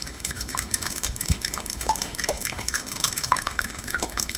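A metal fork beating raw eggs in a ceramic bowl, its tines clicking quickly and irregularly against the bowl.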